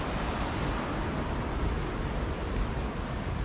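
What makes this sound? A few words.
stream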